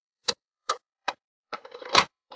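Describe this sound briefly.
Small magnetic balls clicking as they snap together, with single sharp clicks between stretches of dense rattling as they are handled.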